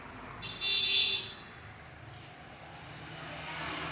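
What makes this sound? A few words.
vehicle horn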